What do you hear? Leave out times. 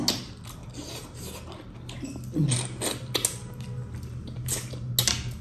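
Close-miked eating: a man gnawing and chewing mutton off a leg bone, with wet smacking, slurping and finger-sucking sounds at irregular intervals.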